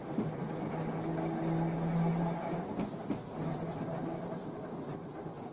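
1904 wooden tramcar running along the track: a steady low electric motor hum, broken off now and then, over the rumble of the wheels on the rails and scattered knocks from the rail joints. It gets a little quieter near the end.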